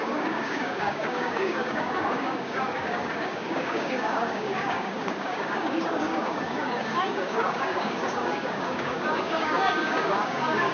Seoul Express Bus Terminal, Underground Shopping Arcade, Bicycle Horn
서울고속버스터미널 지하상가, 낮시간, 자전거 빵빵
9 September 2019, ~13:00